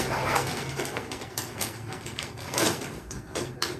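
Plastic packaging film crinkling and rustling as it is cut and pulled open by hand, in a run of short, irregular scratchy crackles.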